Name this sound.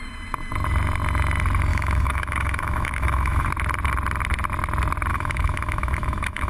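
airplane engine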